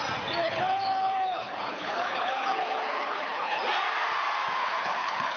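Live basketball game sound in a gym: a basketball bouncing on the hardwood court amid many overlapping shouting crowd voices.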